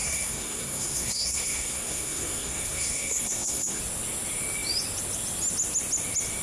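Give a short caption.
Morning forest-clearing ambience.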